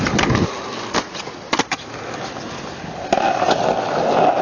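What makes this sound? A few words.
skateboard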